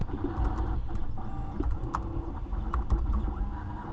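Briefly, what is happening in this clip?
Computer keyboard keys clicking as a short command is typed, a handful of separate keystrokes over a faint low hum.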